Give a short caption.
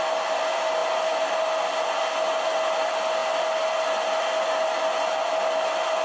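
Electric air pump running steadily, blowing air into a large clear vinyl beach ball, with a constant hum over its whoosh.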